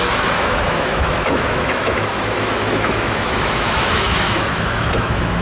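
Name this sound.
car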